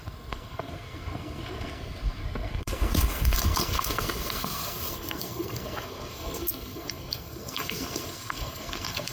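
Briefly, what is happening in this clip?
Wet tidal mud squelching and sloshing as hands dig through it, with scattered sharp clicks and knocks of shells and stones.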